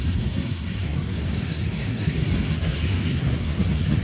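Freight train of loaded centerbeam lumber flatcars rolling past close by: a steady, loud rumble of steel wheels on the rails, with a hiss in the highs that swells and fades.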